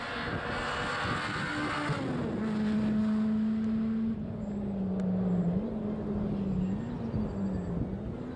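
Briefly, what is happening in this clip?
A rally car's engine revving hard as the car comes through the stage.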